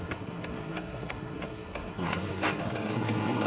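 Engine hum and road noise heard from inside a moving vehicle's cab; the hum grows louder about two seconds in as the engine picks up. Faint, regular ticking runs through it, with one sharper click near the end.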